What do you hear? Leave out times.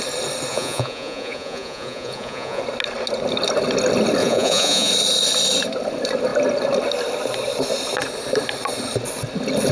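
Scuba diver breathing through a regulator underwater.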